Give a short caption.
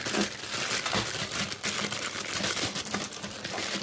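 Plastic bags and plastic wrap crinkling and tearing as a toy is unwrapped by hand.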